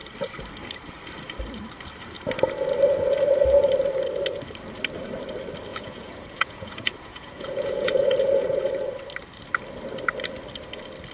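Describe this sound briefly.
A snorkeler's slow breathing through the snorkel, picked up by a submerged camera.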